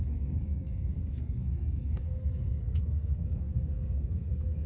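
Steady low rumble of a moving passenger train, heard from inside the carriage, with a faint steady hum above it.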